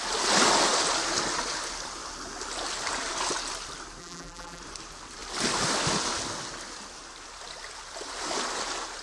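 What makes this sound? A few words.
water lapping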